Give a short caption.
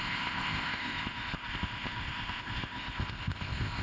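Vaterra Twin Hammers electric RC truck driving through grass, heard from a camera mounted on the truck: a steady high whine over a constant rough rumble of the chassis and tyres.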